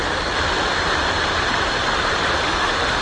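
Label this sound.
stream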